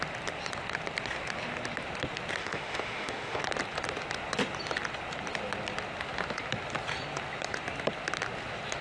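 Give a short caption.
Rain falling, with many irregular sharp drop taps close to the microphone over a steady hiss.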